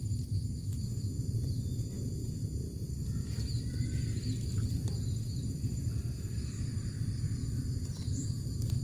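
Outdoor garden ambience: a steady low background rumble, with insects trilling in high, even tones and a few faint bird chirps in the middle.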